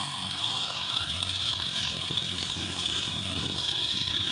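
Diesel engines of a Massey Ferguson tractor and an excavator running steadily at idle while soil is loaded, with a steady high whine above the engine hum.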